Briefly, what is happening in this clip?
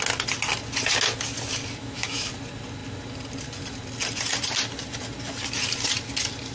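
Small clicks, taps and paper rustles from craft tools and paper being handled on a work table.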